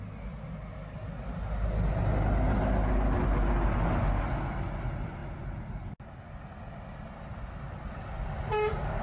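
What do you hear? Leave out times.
Heavy trucks passing one after another on a highway, their engine and tyre noise swelling and fading with each pass.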